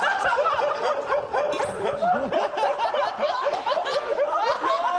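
A group of young men bursting into loud laughter together, many voices overlapping.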